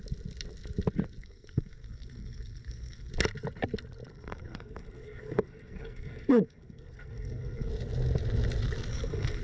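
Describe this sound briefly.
Muffled water rumble and sloshing on a camera in the sea during a spearfishing dive, with scattered sharp clicks.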